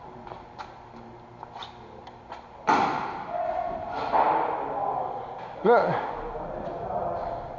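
A loud thump about three seconds in, echoing through a large hall and trailing off over a couple of seconds; otherwise faint clicks, with a single spoken word near the end.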